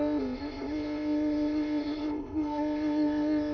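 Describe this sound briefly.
Inside the cab of an EMD WDP4 (GT46PAC) diesel-electric locomotive running at speed: its 16-cylinder 710 diesel engine and running gear make a steady low rumble.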